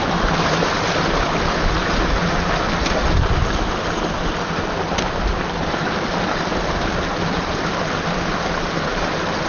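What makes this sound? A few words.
stream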